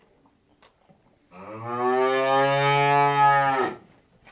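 Cattle mooing: one long moo of about two and a half seconds, starting about one and a half seconds in. Its pitch rises briefly at the start, holds steady, and drops away as it ends.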